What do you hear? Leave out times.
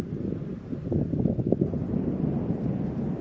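Low wind rumble on the microphone.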